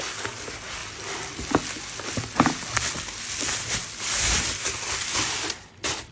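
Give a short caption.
Packaging being handled.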